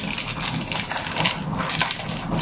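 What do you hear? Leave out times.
A wire whisk clicking and scraping against a plastic mixing bowl in quick, irregular strokes as flour is beaten into cake batter.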